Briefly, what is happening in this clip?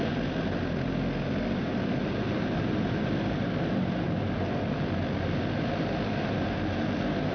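Several karts' OHV clone single-cylinder four-stroke engines racing together, a steady overlapping buzz that keeps going without letting up, heard inside a large indoor arena.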